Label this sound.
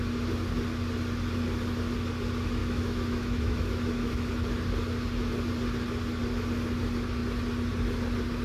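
electric fan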